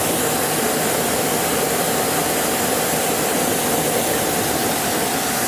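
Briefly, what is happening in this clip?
Pressure washer spraying a steady jet of water onto a car wheel and tire, rinsing off the wheel cleaner: an unbroken hiss of spray with a steady whine under it.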